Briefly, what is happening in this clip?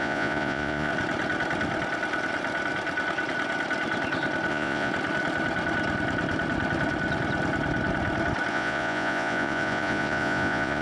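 Kubota RT120 walking tractor's single-cylinder diesel engine running steadily under load while its cage wheels churn a flooded rice paddy, with a constant high tone over the engine note.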